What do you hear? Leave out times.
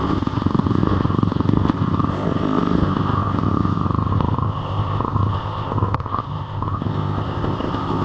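KTM EXC 300 two-stroke enduro bike engine running on the trail under varying throttle, its pitch rising and falling as the rider works the throttle.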